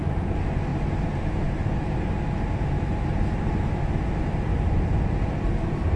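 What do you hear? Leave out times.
Cabin noise of a 2009 Mercedes-Benz O530 Citaro Facelift city bus on the move: a steady engine and drivetrain rumble with faint whining tones that drift in pitch. A few short knocks and rattles.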